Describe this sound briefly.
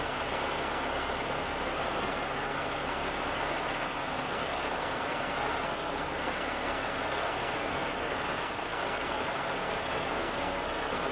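Diesel-electric freight locomotives working steadily to shove a cut of tank cars slowly backward, heard as a loud, even engine drone with a faint steady high whine above it.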